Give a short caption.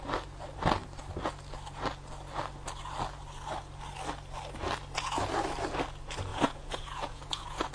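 Biting and chewing chunks of crushed white ice: a continuous run of crisp crunches.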